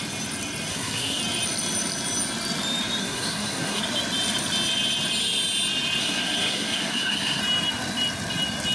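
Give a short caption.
Oil bubbling and sizzling in a large wok as a batch of garlic fritters deep-fries, over steady street traffic noise. High-pitched tones come and go on top of it.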